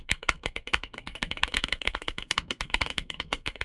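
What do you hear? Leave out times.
Steady fast typing on a foam-modded 65% mechanical keyboard (Momoka Zoo65, FR4 plate, PBT keycaps) fitted with 'Silver Bullet' frankenswitches. These are linear switches built from WS Morandi housings and springs with Kailh Turbo Silver stems, and give a deep keystroke sound.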